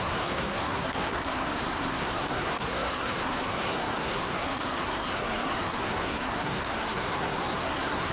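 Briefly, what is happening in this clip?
Steady rain falling: an even hiss with many small, sharp drop ticks.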